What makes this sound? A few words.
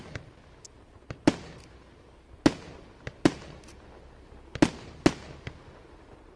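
fireworks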